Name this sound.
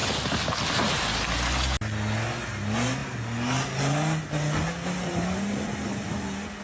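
car engine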